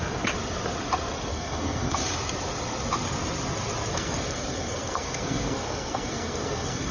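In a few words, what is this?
soldering iron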